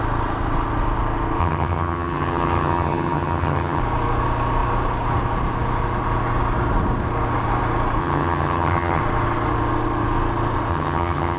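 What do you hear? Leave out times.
KTM 525 XC quad's single-cylinder four-stroke engine running steadily while cruising.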